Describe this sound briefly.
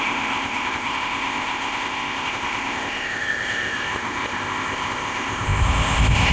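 Dynaplug Mini 12-volt air compressor, wired to a motorcycle battery, running steadily with a high whine as it pumps up a motorcycle tyre.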